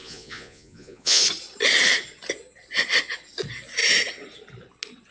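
A woman sniffing sharply and breathing hard close to a microphone, about five short sniffs and catches of breath with pauses between: the sound of someone crying.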